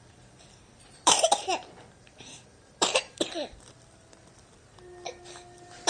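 A baby coughing in three short bouts, each of two or three coughs, with a soft held coo shortly before the last bout.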